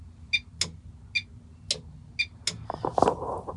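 Electric dump valve on a turbocharged race car clicking on and off three times as its output is switched, a sharp ringing click followed by a softer one each time: the valve is actuating now that its broken feed wire has been repaired. A few rustling sounds follow near the end, over a steady low hum.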